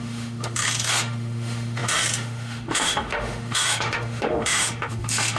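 Ratchet wrench tightening the clamp bolt on an exhaust tip: several short rasping ratchet strokes in quick, irregular runs.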